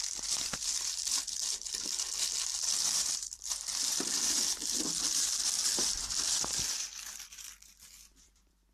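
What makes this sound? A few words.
plastic wrap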